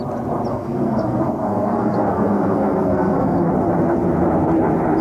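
Distant engine rumble, steady and slowly growing louder, with a few faint high bird chirps over it.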